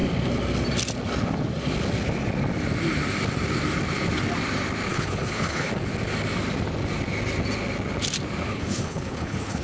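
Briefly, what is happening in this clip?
Bus engine running with road and traffic noise, heard from aboard the moving bus.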